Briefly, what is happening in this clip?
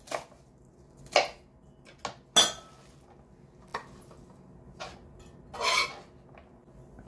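Chef's knife chopping vegetables (Brussels sprouts, napa cabbage, celery) on a plastic cutting board: sharp, irregular knocks of the blade striking the board.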